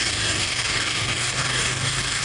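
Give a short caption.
Quad bike (ATV) engine running steadily while riding over sand, with wind rushing across the microphone.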